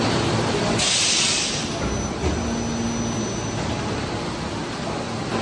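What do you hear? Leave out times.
A PET preform injection moulding machine and its take-out robot running, with a steady industrial machine drone.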